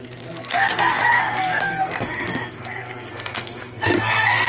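A chicken calls twice, each call drawn out for a second or more and falling away at the end, over the crinkle and crackle of plastic bubble wrap being handled.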